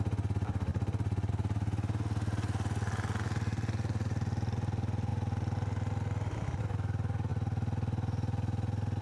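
Small motorcycle engine running steadily at low road speed, heard close up, with a fast even putter.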